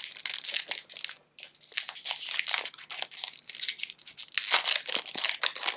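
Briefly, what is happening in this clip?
Trading-card booster pack's foil wrapper crinkling and tearing as it is opened, in bursts with short pauses.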